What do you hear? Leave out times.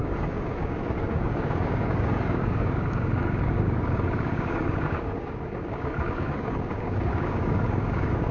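Royal Enfield single-cylinder motorcycle engine running steadily under way.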